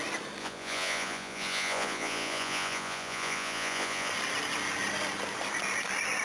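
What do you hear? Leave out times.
Traxxas Summit RC truck's Mamba Monster brushless electric motor running as the truck drives through water, with the churn and splash of its spinning tyres.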